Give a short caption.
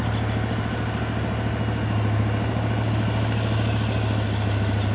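Diesel engine of a Komatsu GD505A motor grader running as the machine drives forward and turns.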